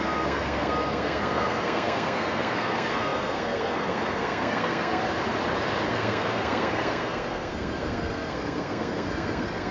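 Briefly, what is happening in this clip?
Steady, loud running noise of aircraft and ground equipment on an airport apron.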